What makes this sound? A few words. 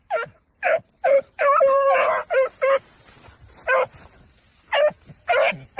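dog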